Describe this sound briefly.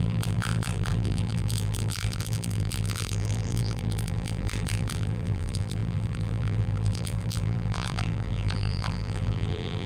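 Small plastic clicks and knocks as dolls and plastic toy bathtubs are handled.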